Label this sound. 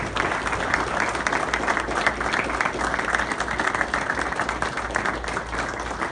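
applause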